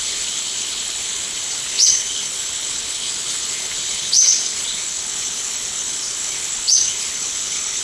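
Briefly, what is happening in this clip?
A steady high-pitched insect drone.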